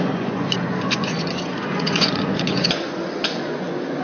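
Light metallic clicks and clinks from a steel keyring perpetual calendar being handled, its dial turned and its split ring knocking. A low steady hum underneath stops about three seconds in.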